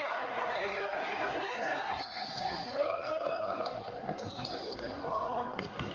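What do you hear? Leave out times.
Basketball bouncing and dribbling on a wooden gym floor amid players' and spectators' shouts, all echoing in a large hall.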